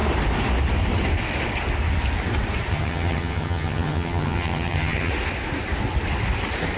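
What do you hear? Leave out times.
Small waves washing and lapping against a rocky shoreline.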